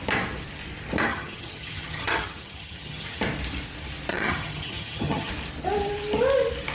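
Sliced vegetables frying in olive oil in a stainless steel frying pan, sizzling steadily as they are stirred with a wooden spatula, which knocks against the pan every second or so.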